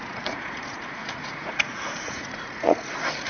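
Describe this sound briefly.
BMX bike ridden on concrete.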